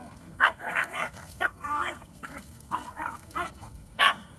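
Pug barking, a run of about ten short, irregularly spaced barks, the loudest one near the end.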